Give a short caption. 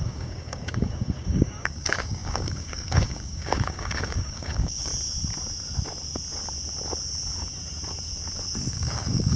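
Footsteps on a dry dirt path.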